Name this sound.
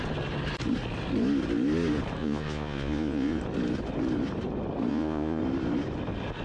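dirt bike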